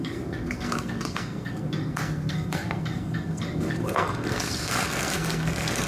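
A few sharp plastic clicks and taps as a small plastic cup is handled over a bag of seafood, the loudest about four seconds in. Then a clear plastic bag crinkling as it is gathered up and handled.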